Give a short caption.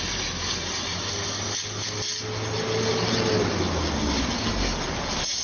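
Gas cutting torch hissing steadily as its flame heats the steel shell of a motorcycle muffler, over a low shifting drone.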